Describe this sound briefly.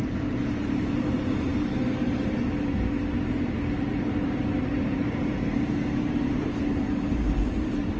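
Cat 320 excavator's diesel engine and hydraulics running steadily under load while digging, heard from inside the cab as an even drone with a steady hum.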